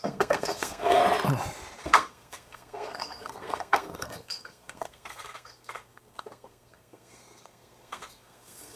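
Handling noise from a video camera being moved and reframed: a dense run of knocks, clicks and rubbing, with the loudest knock about two seconds in. It thins out to a few faint clicks after about five seconds.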